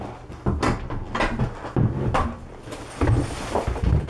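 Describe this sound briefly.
Knocks, clatter and thuds of gear being grabbed and moved around.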